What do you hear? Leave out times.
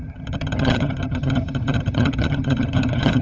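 Car driving at road speed, heard from inside the cabin: steady engine and tyre rumble with a few sharp knocks or rattles.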